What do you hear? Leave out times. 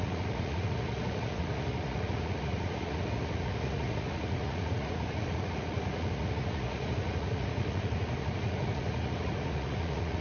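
Cummins ISL9 diesel engine of a 2011 NABI 40-SFW transit bus running, heard on board as a steady low drone. The ZF Ecolife automatic transmission is nearly silent.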